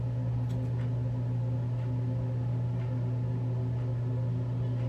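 A steady low electrical hum, like a small motor or fan running, fills the bathroom. A few faint snips of hair-cutting shears come through over it, mostly in the first second or two.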